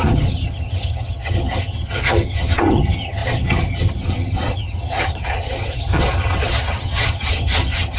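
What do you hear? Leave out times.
A paintbrush scraping back and forth over a wooden board, applying wood impregnant in repeated scratchy strokes.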